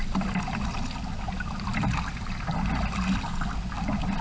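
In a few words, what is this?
kayak paddling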